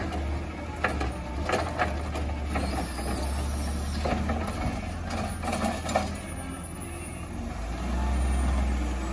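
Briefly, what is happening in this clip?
Recycling truck's diesel engine running steadily, with clanks and knocks of its machinery.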